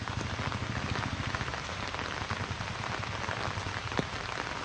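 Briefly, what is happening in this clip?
Heavy monsoon rain falling steadily, with scattered louder drop hits and a low rumble underneath.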